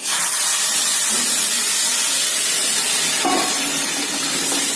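Water poured into a hot kadhai of ghee-roasted semolina and sugar, hissing and sizzling loudly as it flashes to steam. The hiss starts suddenly and eases off slowly.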